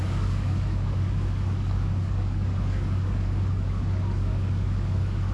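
Engine of a party boat under way, a steady low drone.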